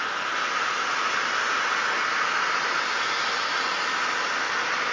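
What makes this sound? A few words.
ship ambience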